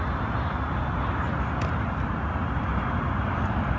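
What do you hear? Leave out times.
Setra coach's diesel engine idling with a steady low rumble.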